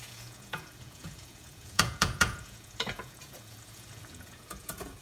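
A wooden spoon stirring minced chicken keema frying in oil and masala in a deep metal pan, with a soft sizzle. About two seconds in the spoon knocks sharply against the pan three times in quick succession, then once more a second later.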